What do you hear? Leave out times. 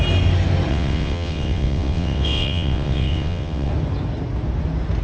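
Steady low vehicle rumble.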